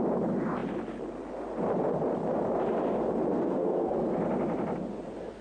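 Battle sound: a dense, continuous rumble of gunfire and explosions that dips about a second in, swells again, and fades near the end.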